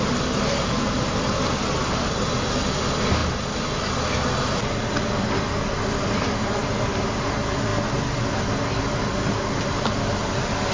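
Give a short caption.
Steady, loud low rumble of high-pressure gas burners under woks of deep-frying oil, with the oil sizzling.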